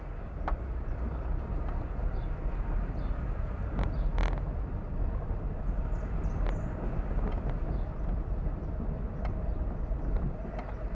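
A car being driven: steady low road and engine rumble with scattered irregular clicks and knocks.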